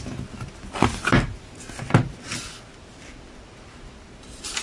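A grey lino block handled on a table and set into a wooden registration board: three short knocks and taps, the loudest about one and a half seconds in, with a soft paper rustle near the end.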